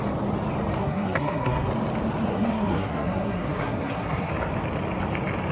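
Steady low background rumble, like distant traffic, with a faint short high chirp about a second in.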